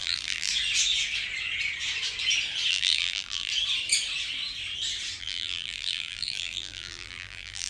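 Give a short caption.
Dense, continuous chirping and chattering of many caged small birds.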